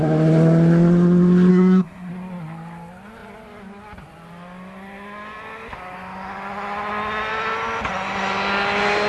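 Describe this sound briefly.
Rally cars passing one after another at full racing speed, engines revving hard, their pitch climbing and dropping with throttle and gear changes.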